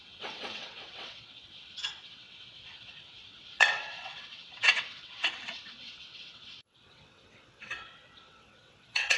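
Plastic spatula stirring and scraping in an aluminium cooking pot, then a metal pot lid clanking against the pot rim: several sharp clanks about three and a half to five seconds in, and two more near the end.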